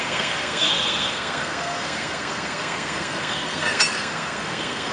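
Steady background traffic noise, with faint high-pitched chirping twice and one short sharp chirp about three and a half seconds in, fitting the alarm calls of an agitated palm squirrel.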